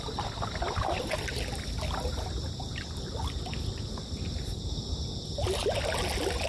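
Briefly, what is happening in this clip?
Stand-up paddleboard paddle strokes.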